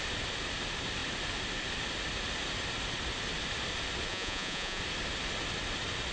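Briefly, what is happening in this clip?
Steady rushing of a mountain stream's flowing water.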